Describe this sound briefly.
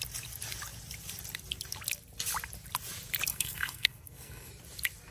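Shallow stream water splashing and dripping as a hand swishes an egg back and forth under the surface, a patter of small irregular splashes.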